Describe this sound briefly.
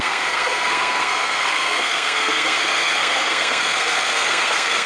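Car driving noise heard inside the cabin, sped up along with the dashcam footage: a steady high hiss with a thin wavering whine.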